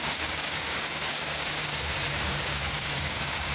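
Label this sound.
exercise bike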